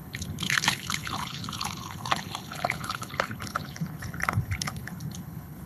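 Liquid being poured into a cup: a faint patter of small splashes and drips lasting about four seconds, busiest near the start.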